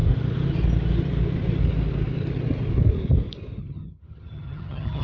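Steady engine hum with road and wind noise from a vehicle travelling along a road. About four seconds in the sound drops to near silence, then gradually comes back.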